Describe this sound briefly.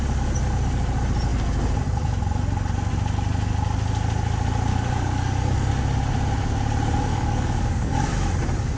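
BMW R 1200 C motorcycle's 1170 cc boxer-twin engine running steadily under way, mixed with heavy wind rumble on the mounted action camera.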